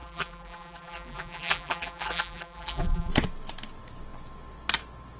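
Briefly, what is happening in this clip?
Clear plastic blister pack of a die-cast toy car being prised open and torn from its cardboard backing by hand: irregular crinkling, crackling and clicking of the plastic.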